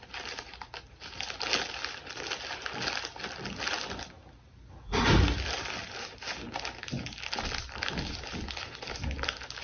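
Plastic poly mailer crinkling and crackling as it is handled and pulled at to open it, with a short lull just before halfway and a soft low thump right after.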